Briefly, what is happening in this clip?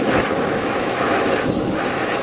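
Oxy-acetylene welding torch flame hissing steadily, dipping briefly now and then, as it melts a small ball onto the tips of 1/8-inch gas welding rod.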